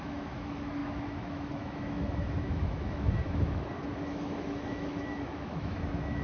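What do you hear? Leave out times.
Wind buffeting the microphone in irregular low gusts, over a steady low hum.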